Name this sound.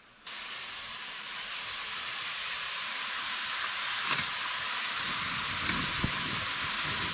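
hiss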